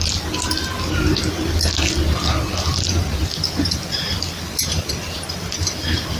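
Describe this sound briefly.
Hands squeezing and mixing a soft mashed potato, pea and paneer filling in a glass bowl: faint squishing with scattered small clicks.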